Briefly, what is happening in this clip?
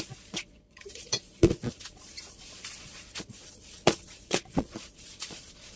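Hands working semolina bread dough in a bowl: an irregular string of soft clicks, taps and squishes.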